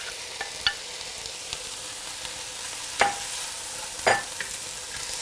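Onions, celery and carrots sizzling in olive oil in a hot pan, a steady hiss. A few sharp knocks of a utensil against the pan break through it, the two loudest about two and a half and three and a half seconds in, as the lentils are added and stirred.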